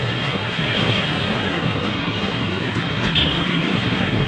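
Steady city street traffic: engines of passing jeepneys, motorcycles and cars running, with a brief high-pitched sound about three seconds in.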